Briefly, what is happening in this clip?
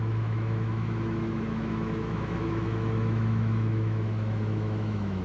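Scag Tiger Cat zero-turn mower's engine running steadily.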